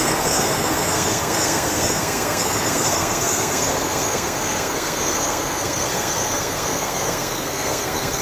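Steady road and engine noise inside the cab of a 1968 International Harvester 1100D pickup with a 345 V8 and automatic, cruising at highway speed, with a thin wavering high whistle on top. The noise eases gradually as the truck slows off the throttle.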